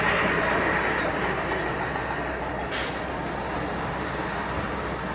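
A machine's engine running steadily, with one short hiss about two and a half seconds in.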